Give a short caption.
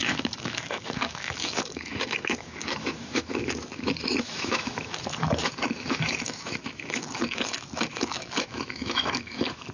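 Close-miked biting and chewing of a whole, uncut cheese gimbap roll (rice and cheese wrapped in dried seaweed).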